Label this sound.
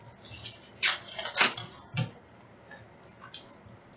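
card pack wrapper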